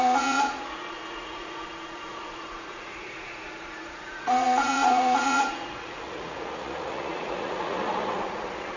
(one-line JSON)
{"title": "Kaunas, Kaunas bus station, Kaunas, Lithuania - Reverse vending machine in an underground carpark", "date": "2021-04-22 21:16:00", "description": "Reverse vending machine located in an underground carpark, located underneath the Kaunas bus station. Apparently stuck or broken, it keeps repeating a constant \"not working\" sound signal. Recorded with ZOOM H5.", "latitude": "54.89", "longitude": "23.93", "altitude": "30", "timezone": "Europe/Vilnius"}